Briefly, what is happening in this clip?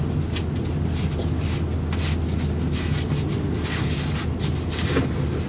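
Hands rubbing and smoothing insulation sheets against a boat's hull in irregular scraping strokes.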